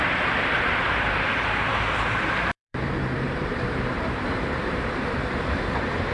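Steady outdoor city street noise, an even rushing hiss with traffic in it. It is broken by a brief dropout at an edit cut about two and a half seconds in, and after the cut a low steady hum joins it.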